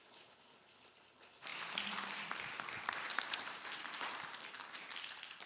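A small congregation applauding. It starts about one and a half seconds in and thins out near the end.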